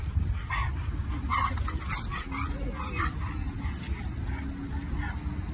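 Two dogs play-fighting on leashes, giving about half a dozen short vocal sounds, the loudest near the end, over a steady low rumble.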